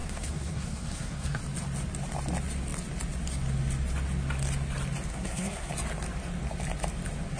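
Two cats eating dry kibble from a tray: many small, quick, irregular crunches and clicks of chewing, over a steady low hum.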